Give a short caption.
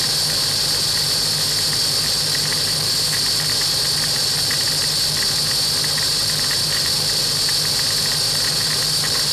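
Microlight aircraft engine running steadily, very loud and unchanging, with a steady high-pitched whine over a low drone and a haze of wind and engine noise.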